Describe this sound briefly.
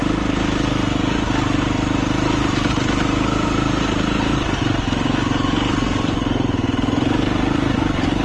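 KTM dirt bike engine running continuously as the bike is ridden along singletrack, its pitch rising and falling with the throttle.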